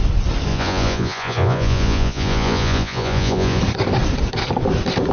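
The plastic pump top of a 4-litre hand pressure sprayer is being twisted and unscrewed, its plastic threads rubbing and scraping. This runs under a loud, steady rushing noise.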